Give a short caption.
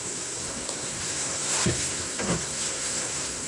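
Oil sizzling steadily in a frying pan as vegetables deep-fry, with a wire skimmer clicking against the pan a few times.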